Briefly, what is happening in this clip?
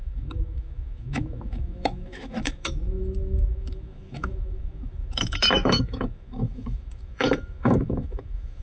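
Small metal clicks and clinks of a screwdriver and screws as the exhaust deflector is unscrewed from a Poulan Pro chainsaw.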